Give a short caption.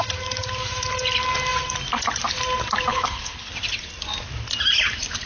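Chickens clucking.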